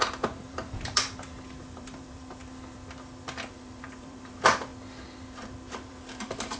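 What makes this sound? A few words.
screwdriver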